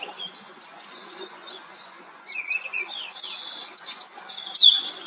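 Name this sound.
bird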